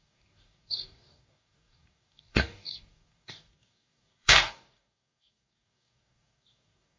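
An arrow shot from a wooden bow: a few smaller clicks and knocks of handling the bow, then a sharp snap of the bowstring on release about four and a half seconds in, the loudest sound, ringing briefly.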